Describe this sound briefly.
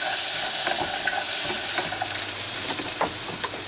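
Stovetop cooking.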